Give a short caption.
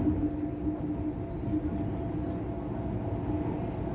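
MTR M-Train electric multiple unit running at steady speed, heard from inside the car: a continuous rumble of wheels on rail with a steady two-note hum.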